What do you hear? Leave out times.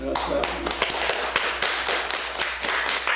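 A small audience applauding.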